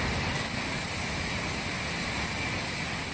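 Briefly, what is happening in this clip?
N700A Shinkansen trains running past station platforms.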